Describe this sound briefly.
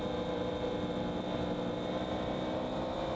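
Racing motorcycle engine running hard at high revs, its pitch swelling and easing in long sweeps several times, over steady wind rush.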